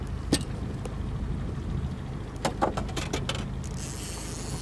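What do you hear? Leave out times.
Boat's outboard motor idling with a steady low hum.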